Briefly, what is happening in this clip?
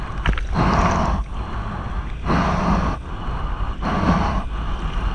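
Seawater splashing and sloshing around a surfboard being paddled out through broken waves.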